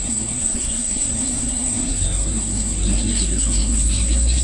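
A steady, high insect drone of crickets runs throughout. From about three seconds in, small birds add a quick run of short, falling chirps. A low rumble swells underneath from about two seconds in.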